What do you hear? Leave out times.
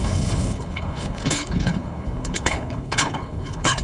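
Steady low rumble with hiss from a rail yard beside a stopped freight train.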